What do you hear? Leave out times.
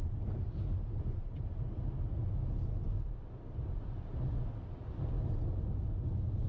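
Car driving at highway speed, heard from inside the cabin.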